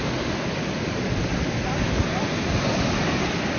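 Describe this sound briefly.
Sea surf washing and breaking, with wind rumbling on the microphone.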